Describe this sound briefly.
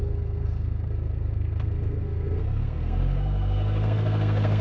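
1984 Mazda B2200's 2.2-litre Perkins four-cylinder diesel running.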